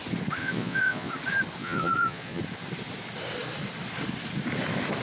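Skis running over packed snow on a downhill run, a steady hiss with wind on the microphone. A handful of short, high chirps come in quick succession in the first couple of seconds.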